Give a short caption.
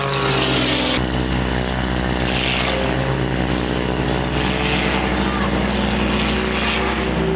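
Edge 540 aerobatic plane's six-cylinder Lycoming engine and propeller at full power through an aerobatic display.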